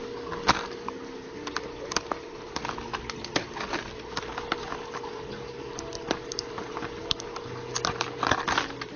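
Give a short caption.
Plastic lure packaging crinkling and clicking in irregular bursts as packaged minnow lures are handled and hung on display pegs, over a steady low hum.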